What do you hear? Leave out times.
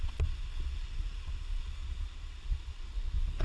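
Low rumble of handling and wind noise on a handheld camera's microphone while the camera is carried up over rock.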